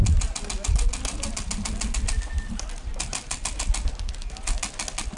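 Airsoft guns firing in rapid strings of sharp clicks, about eight to ten shots a second, with gusts of wind buffeting the microphone, loudest at the very start.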